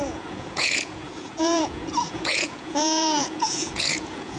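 Baby cooing and babbling: about four short coos, each rising and falling in pitch, roughly every second and a half, with short breathy sounds in between.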